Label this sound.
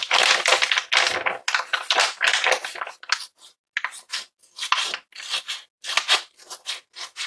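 paper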